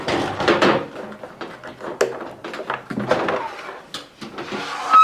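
Washing machine drum-and-tub assembly being lifted out of its cabinet: irregular knocks, clunks and scraping of the plastic tub against the cabinet and fittings, with a short high squeal near the end.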